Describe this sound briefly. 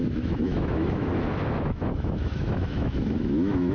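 Dirt bike engine on a trail ride, its revs rising and falling again and again as the throttle is worked, over a steady rough riding noise.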